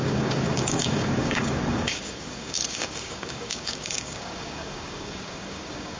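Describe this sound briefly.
A metal fork clinking and scraping against a plate while eating, in clusters of sharp clicks.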